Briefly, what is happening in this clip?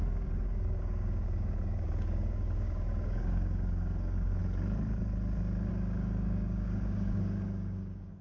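Engine of an old Honda off-road vehicle running under way, its pitch rising and falling with the throttle a few times.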